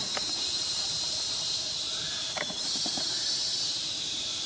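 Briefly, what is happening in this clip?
Steady high-pitched drone of forest insects, with a few faint scattered clicks.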